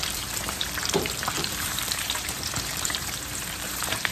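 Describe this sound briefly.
Battered tilapia fillets frying in hot oil in a pan.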